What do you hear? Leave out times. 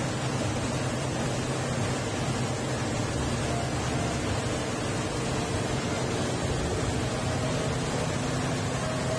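Coffee milling machine running steadily: a constant loud rushing noise with a low hum underneath.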